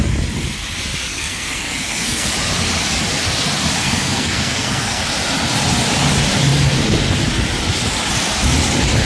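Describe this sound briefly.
Steady hiss of rain and tyres on a wet street, with low, irregular wind rumble on the microphone.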